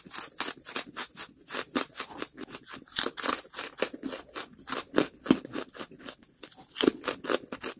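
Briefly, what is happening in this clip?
Lump charcoal crunched and chewed in the mouth.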